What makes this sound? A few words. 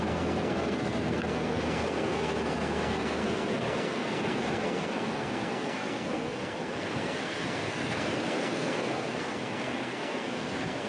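sea waves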